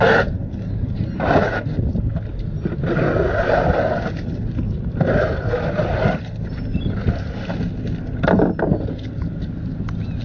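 A plastic dustpan scraping across a boat's wooden deck, scooping up a pile of loose shrimp. There are two longer scraping passes in the middle and a few sharp knocks as the pan hits the deck, over a steady low hum.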